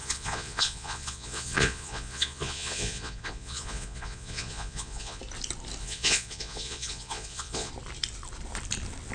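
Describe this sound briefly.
Close-up crunching and chewing of crispy rice pancake (banh xeo) eaten with fresh vegetables: irregular crisp bites and crackles throughout.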